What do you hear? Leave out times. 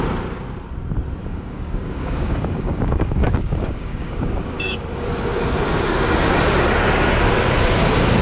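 Road traffic noise: vehicle engines and tyres on the road, running steadily.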